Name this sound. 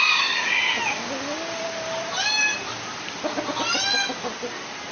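chicken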